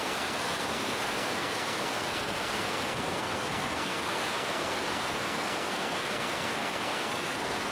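Steady, loud rush of wind over the microphone of a motorcycle-mounted 360 camera at riding speed, with no engine note standing out; it fades out near the end.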